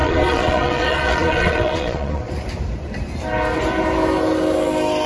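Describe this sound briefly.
Multi-tone air horn of a CSX GE freight locomotive sounding a series of loud blasts.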